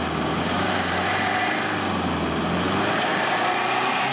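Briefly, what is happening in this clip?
Land Rover Defender 110 engine revved hard and repeatedly.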